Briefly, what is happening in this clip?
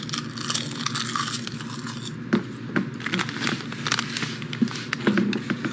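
Crunching and crackling of a thin, crisp snack being bitten and chewed close to the microphone.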